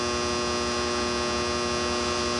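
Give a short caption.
Steady electrical hum: a constant buzz of several held tones that neither rises nor falls.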